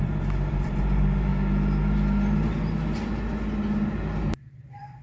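Steady low rumble and hum of a running engine, which cuts off abruptly about four and a half seconds in.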